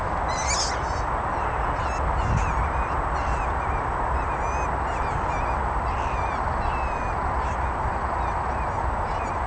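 Birds chirping and twittering in short, wavering calls, with one louder, harsher call about half a second in, over a steady background rumble and hiss.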